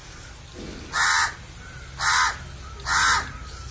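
A crow cawing three times, about a second apart, each caw short and harsh.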